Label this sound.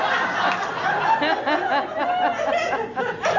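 audience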